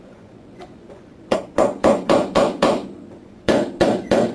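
Small hammer tapping a steel roll pin into the output shaft of an AndyMark Toughbox gearbox, about four sharp strikes a second. A run of six strikes starts about one and a half seconds in, then after a short pause the hammering picks up again near the end.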